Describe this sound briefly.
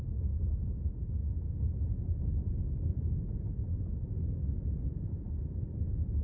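A car driving along a road: a steady, deep rumble of engine and tyre noise that holds even throughout.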